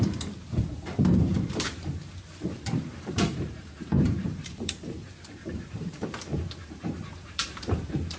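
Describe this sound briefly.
Porta Power hydraulic body ram being pumped to push a car's pillar outward.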